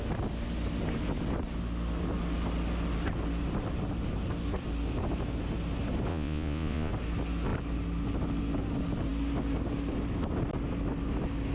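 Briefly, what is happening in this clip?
Outboard motor of a fiberglass skiff running steadily at speed, with wind buffeting the microphone and water rushing and splashing along the hull.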